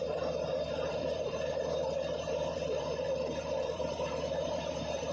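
Horizontal directional drilling rig's engine and hydraulics running with a steady, even noise.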